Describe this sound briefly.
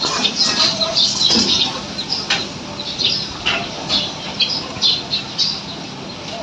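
Small birds chirping, many short high calls in quick succession.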